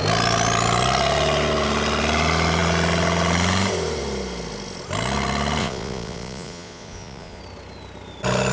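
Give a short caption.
Off-road 4x4 engines revving hard and unevenly as the vehicles churn through deep mud, the pitch repeatedly rising and falling.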